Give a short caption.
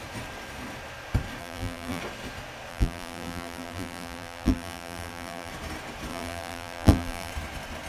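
A white pestle rubbing and grinding in circles through yellow powder on a glass slab.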